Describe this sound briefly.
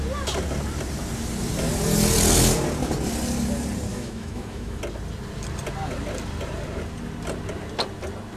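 A few sharp clicks of plastic and metal copier-feeder parts being handled.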